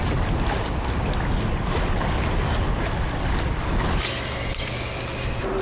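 Wind rumbling on the microphone with sea wash by the shore. About three and a half seconds in it drops to a quieter background with one sharp click.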